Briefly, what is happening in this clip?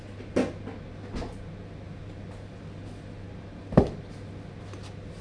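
Household kitchen work: about six scattered knocks and clunks of things being handled and set down.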